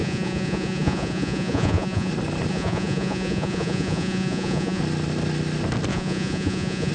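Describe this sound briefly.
2013 Yamaha R1's crossplane inline-four engine running through an exhaust fitted with an A&R Motorsports baffle kit, heard from the rider's seat while cruising at a steady speed in third gear. The engine note holds steady.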